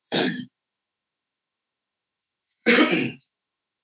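A man clearing his throat twice: a short clear-out just after the start, then a louder, longer one about three seconds in.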